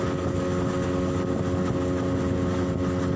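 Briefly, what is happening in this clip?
Outboard motor of a small open boat running steadily under way.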